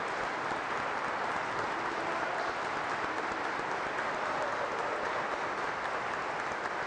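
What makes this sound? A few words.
applause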